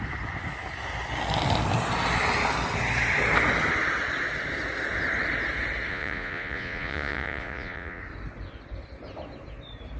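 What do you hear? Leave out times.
A vehicle passing by on a road.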